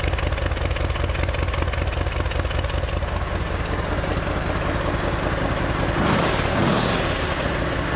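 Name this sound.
motorcycle engine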